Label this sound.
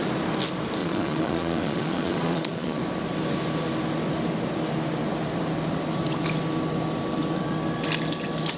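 machine hum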